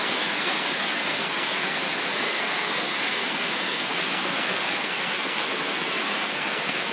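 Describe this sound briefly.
River rapids rushing over rocks.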